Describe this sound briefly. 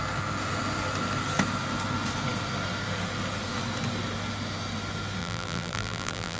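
Small electric motor of a TT-scale model class 850 railcar running smoothly and quietly.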